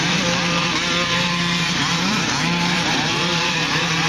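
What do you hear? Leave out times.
Several 1/5-scale RC cars' small two-stroke gas engines running together, each one's pitch repeatedly rising and falling as it accelerates and lifts off.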